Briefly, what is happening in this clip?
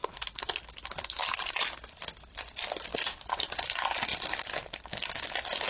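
Hands working slime in a glass dish. It starts with scattered sticky pops and clicks.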